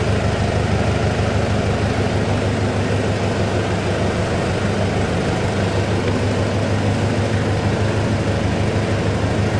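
Steady, loud mechanical rumble with a hiss over it, cutting off suddenly near the end.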